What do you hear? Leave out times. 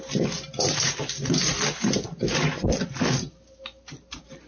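Gloved hands tossing cubed radish with chili flakes in a stainless steel bowl.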